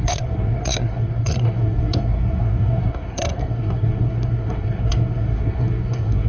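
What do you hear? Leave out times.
Socket ratchet wrench clicking as it turns a bolt on the thermostat housing of a 1993 Corvette engine.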